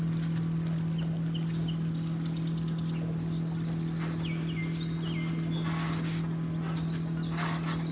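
Songbirds chirping and calling, with a quick run of repeated high notes about two seconds in and more calls near the end, over a steady low hum.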